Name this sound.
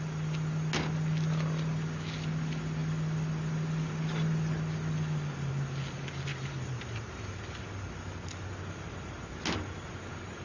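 car engine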